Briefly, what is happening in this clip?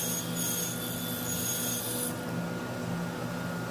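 Table saw running steadily with a constant motor hum.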